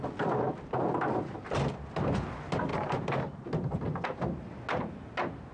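Long wooden 2x4 boards being loaded into a pickup bed: a dozen or so irregular wooden knocks and thunks as the boards bump against one another and the truck, with scraping and rattling between the knocks.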